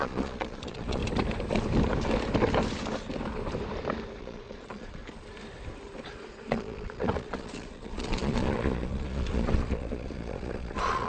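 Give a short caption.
Mountain bike riding down a trail: tyres rolling over dirt and stones, with frequent rattling knocks from the bike, and wind rushing over the microphone.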